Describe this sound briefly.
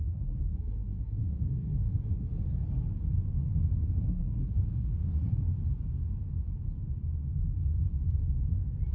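Steady low rumble of a car driving, heard from inside the cabin: road and engine noise.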